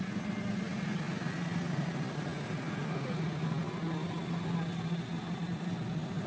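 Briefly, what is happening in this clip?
An engine running steadily at idle: a low, even hum over a haze of outdoor background noise.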